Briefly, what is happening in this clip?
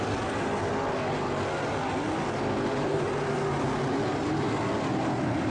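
A field of IMCA Modified dirt-track race cars at racing speed, their V8 engines blending into one loud, continuous drone whose pitch rises and falls as the cars pass through the turns and down the straight.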